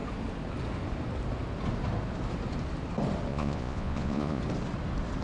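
Outdoor city street noise: a steady low rumble, broken by a sharp knock about three seconds in and two lighter knocks soon after.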